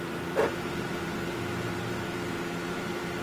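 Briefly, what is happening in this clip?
A sewing machine needle, worked slowly by the hand wheel without thread, punching through paper.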